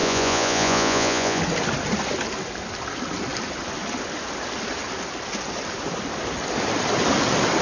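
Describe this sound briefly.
Small sea waves washing up a sandy shore and drawing back.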